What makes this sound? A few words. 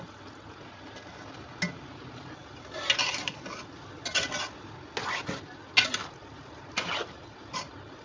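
spatula stirring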